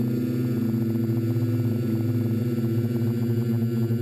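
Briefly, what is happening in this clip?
TBS Discovery quadcopter's four motors and propellers running with a steady, multi-toned buzzing drone, picked up close from on board the aircraft in flight.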